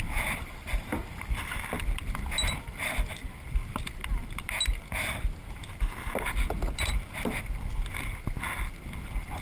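Kayak paddle strokes: blades dipping and swishing through the water about once a second, with occasional sharp knocks.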